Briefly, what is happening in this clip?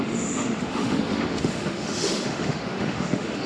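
Wind rushing over the microphone and road noise while riding an electric bike, a steady rumble with a few short high chirps scattered through it.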